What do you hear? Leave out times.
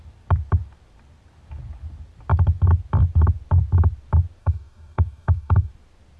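Kayak paddle knocking against the kayak's hollow hull.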